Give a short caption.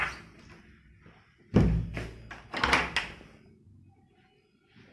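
A hostel room door being shut.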